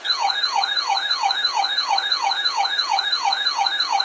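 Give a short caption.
Weather radio receiver sounding its alert siren, which signals an incoming warning.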